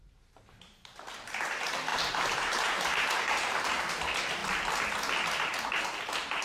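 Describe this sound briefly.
Audience applauding.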